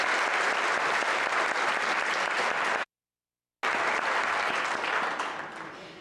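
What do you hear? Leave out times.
Concert audience applauding.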